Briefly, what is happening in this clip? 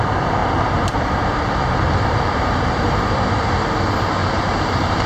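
Steady rumble of a CP freight train's open-top freight cars rolling past, steel wheels running on the rails.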